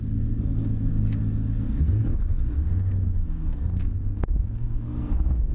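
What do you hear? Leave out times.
Nissan Skyline R33's RB25DET turbocharged straight-six with an aftermarket exhaust and HKS muffler, heard from inside the cabin while driving. The revs climb through the gears and drop at each shift.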